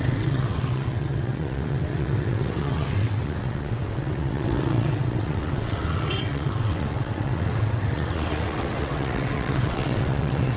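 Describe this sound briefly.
Dense street traffic, mostly motorbikes and scooters with some cars, as a steady engine rumble with individual engines passing close by.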